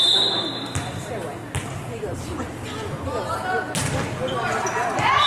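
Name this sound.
whistle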